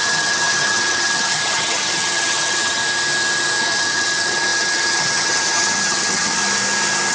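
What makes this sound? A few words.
CNC router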